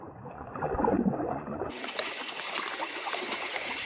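River water splashing and gurgling as a trout is let go by hand beside an inflatable raft, sounding muffled. After an abrupt change about two seconds in, there is a steady wash of river water with scattered light clicks of a spinning reel being wound.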